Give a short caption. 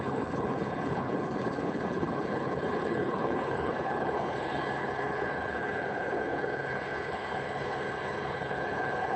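Aerospatiale Alouette II SA318C helicopter in flight, heard on board: its Turbomeca Astazou turboshaft runs with a steady high-pitched whine over the constant rush of rotor and airflow noise.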